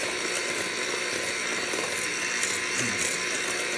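Electric hand mixer running steadily, its beaters whipping eggs with sugar in a stainless steel bowl as the sugar is added little by little, beating air into the mixture.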